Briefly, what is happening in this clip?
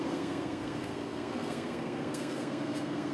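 A steady machinery drone, engine-like, with several low tones held throughout.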